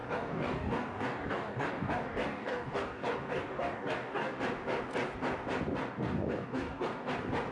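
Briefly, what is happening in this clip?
Steam locomotive working hard, its exhaust chuffing in a fast, steady beat with a hiss of steam.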